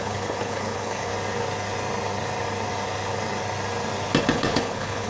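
A steady low hum, then about four seconds in, four quick sharp knocks as a spatula is tapped against the rim of a tub of crème fraîche to shake the cream off.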